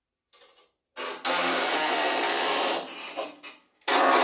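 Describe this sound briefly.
Hinged sheet-metal bending brake folding a flange in thin sheet steel.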